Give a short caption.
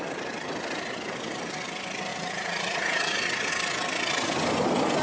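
Battery-powered toy diesel train running along its track, its motor and wheels getting louder as it approaches and passes.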